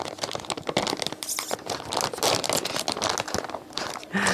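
A foil-lined plastic blind bag crinkling and tearing as hands rip it open and pull it apart, in a dense run of irregular crackles.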